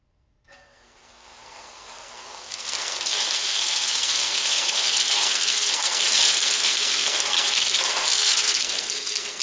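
Electric motor starting up about half a second in with a steady hum, spinning a tractor tire into a mound of corn. A dense hiss of corn kernels being flung and landing on the floor builds over the next few seconds, then keeps on loud.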